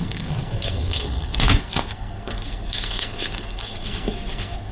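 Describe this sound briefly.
Thin plastic wrap being peeled off a phone box and crumpled: sharp crackling snaps.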